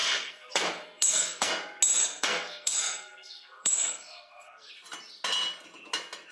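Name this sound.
hammer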